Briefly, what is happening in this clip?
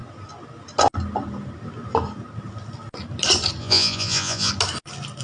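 Metal spoon and fork clinking and scraping against a ceramic bowl as banana is mashed.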